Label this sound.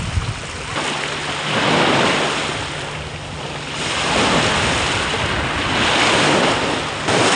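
waves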